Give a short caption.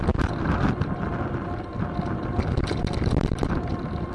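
Wind buffeting the microphone of a bicycle-mounted camera while riding, over a steady rumble of tyres on the road, with frequent small knocks and rattles.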